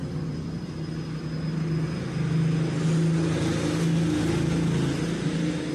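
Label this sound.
spoon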